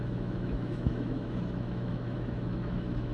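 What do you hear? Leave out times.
Steady low hum of reef-aquarium pumps and filtration running.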